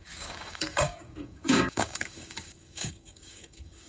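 A few scattered knocks and clicks of gear being handled at a small sheet-steel tent wood stove, the loudest a single sharp knock about one and a half seconds in.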